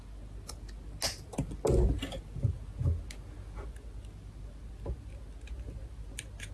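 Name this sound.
wire handling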